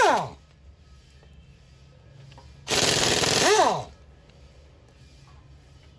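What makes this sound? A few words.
impact wrench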